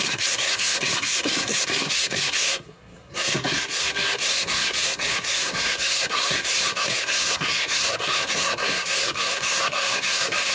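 Palm sander with 220-grit paper sanding a wooden board along the grain, a steady rasping with a fast regular pulse. It stops briefly a little over two and a half seconds in, then starts again and runs on.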